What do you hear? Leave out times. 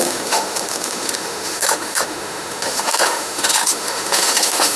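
Hotcake-mix bag crinkling and rustling as the powder is poured into a glass bowl, with a few sharp crackles of the packaging.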